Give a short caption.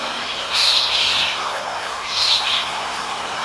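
Babblers calling: short, harsh chattering notes given in quick twos and threes, with brief pauses between the bursts.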